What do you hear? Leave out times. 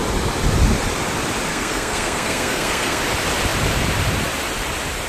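Sea surf washing onto a sandy beach: a steady rushing hiss.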